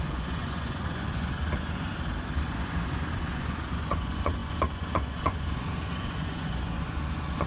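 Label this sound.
cleaver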